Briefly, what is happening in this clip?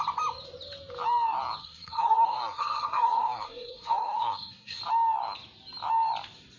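Zebra dove (perkutut) cooing.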